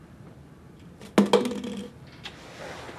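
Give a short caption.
A few sharp clicks and knocks of small hard objects being handled and set down in a small room.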